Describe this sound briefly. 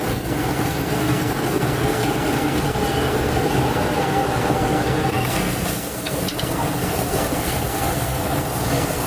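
Bhature deep-frying in a large kadai of hot oil, the oil sizzling steadily as the dough puffs. Underneath runs a steady, low mechanical hum.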